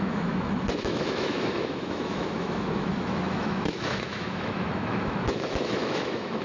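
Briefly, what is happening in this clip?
T-Sky 'Follow Your Dream' 20-shot 500 gram firework cake firing its shots one after another.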